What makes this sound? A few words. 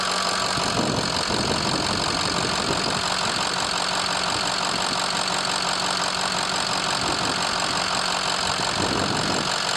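diesel engine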